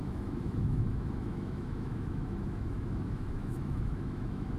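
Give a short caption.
Car driving at motorway speed, heard from inside the cabin: a steady low rumble of road and engine noise, with a few faint ticks.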